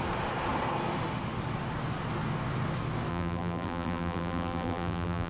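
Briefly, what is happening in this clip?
Cabin of a 2010 NABI 40-SFW transit bus cruising at highway speed: a steady low drone from its Cummins ISL9 diesel engine, mixed with tyre and road noise.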